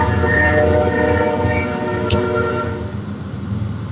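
Train horn sounding a held chord of several steady tones, fading out about three seconds in. A single short click comes just past two seconds.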